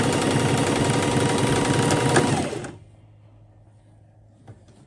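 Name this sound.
sewing machine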